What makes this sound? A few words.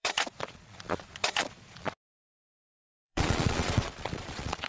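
clicks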